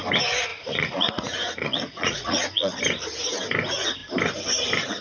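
A litter of young piglets squealing and grunting over and over while they jostle for the sow's teats during nursing: many short, high calls a few times a second, with no pause.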